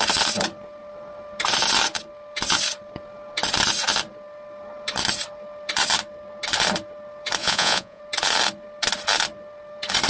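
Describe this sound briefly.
MIG welder stitch-welding a steel strengthening plate onto a car floor.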